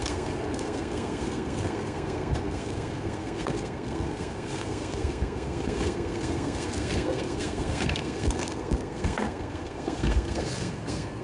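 Plastic wrapping and a cardboard box being handled during unpacking: scattered crinkles, clicks and knocks, busier in the second half, over a steady low background rumble.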